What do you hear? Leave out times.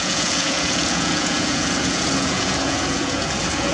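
Kobelco SK200 hydraulic excavator's diesel engine and hydraulics running continuously, the engine note shifting up and down as it digs and swings.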